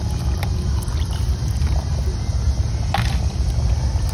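Water pouring from a bottle into a pot of curry, over a steady low rumble; a sharp click about three seconds in.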